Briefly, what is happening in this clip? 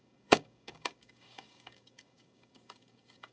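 A clear rigid plastic trading-card holder being handled as a thick relic card goes into it.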